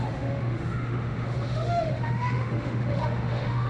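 Indistinct chatter from an audience, children's voices among it, over a steady low hum.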